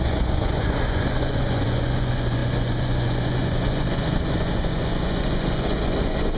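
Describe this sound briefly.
Suzuki V-Strom motorcycle under way: a steady engine note under dense road and wind noise, the engine's pitch shifting now and then with the throttle.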